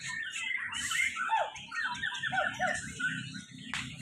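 Several caged songbirds singing at once, fast varied chirps, trills and whistles overlapping one another, with people's voices murmuring low in the background from about halfway in and a single sharp knock near the end.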